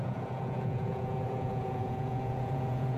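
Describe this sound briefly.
Combine harvester running steadily while threshing alfalfa seed, heard from inside the cab.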